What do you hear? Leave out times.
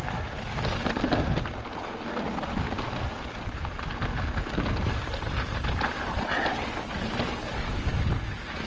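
Fezzari La Sal Peak mountain bike riding over dirt and loose rock singletrack: tyres rolling over gravel and stones, with steady clicks and rattles from the bike.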